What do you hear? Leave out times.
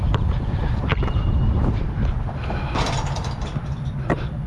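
Wind buffeting the head-mounted camera's microphone in a steady low rumble, with a Voit Super Dunk basketball bouncing on the hard outdoor court and striking the hoop in scattered sharp knocks.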